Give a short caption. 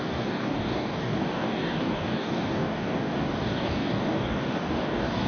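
R68A subway train approaching on the elevated track: a steady distant rumble that slowly grows louder.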